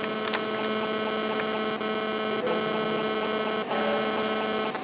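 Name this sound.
electrical hum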